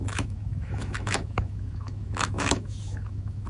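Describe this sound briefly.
Long-haired hamster gnawing a crumbly piece of food.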